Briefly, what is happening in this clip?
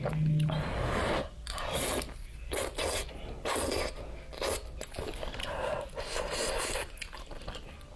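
Close-up eating sounds: wet slurps of wide glass noodles sucked up from spicy broth, with chewing in between. They come as many short, irregular strokes throughout.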